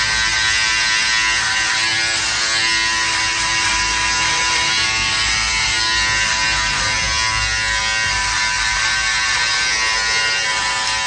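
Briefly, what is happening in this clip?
Electric beard trimmer buzzing steadily as its blades are run over stubble on the cheek, under the chin and around the mouth.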